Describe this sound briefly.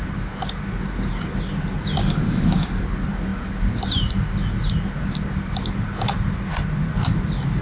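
Rubik's brand 3x3 cube, a stiff-turning 30th Anniversary edition, being turned by hand.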